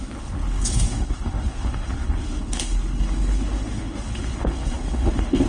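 Light clicks and taps from a hot glue gun being worked against a laptop's plastic base, a few scattered ones with the sharpest a little before the end, plus a brief hiss about half a second in, over a low steady rumble.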